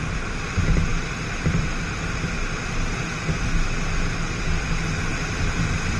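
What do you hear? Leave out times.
Steady road and wind noise from a 2004 Jetta turbo driving along, a low rumble throughout.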